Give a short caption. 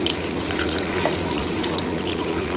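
Just over a pint of water being poured into a large pan of chopped onions, tomatoes and vegetables, a steady pour with small drips and splashes.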